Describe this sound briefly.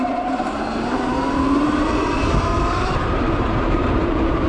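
Sur-Ron Light Bee X electric dirt bike under way: the motor's whine rises in pitch as it speeds up and sinks again later, over a low rumble of wind and knobby tyres on the dirt.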